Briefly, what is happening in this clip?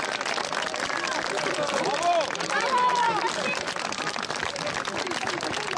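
Outdoor audience applauding steadily.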